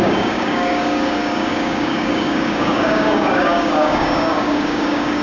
Chome Kanda Surugadai, Chiyoda-ku, Tōkyō-to, Japonia - Ochanomizu Station
One of Tokyo's busy railway stations, also one of the most wonderful views in the city. Recorded witz Zoom H2n